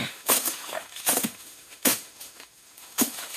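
Machete chopping at the spiny frond bases of a sago palm, sharp irregular strikes about one or two a second.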